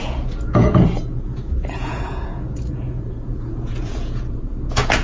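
Two sharp knocks about a second in, then a soft breath, and another click near the end: handling noise in a small room, over a low steady hum.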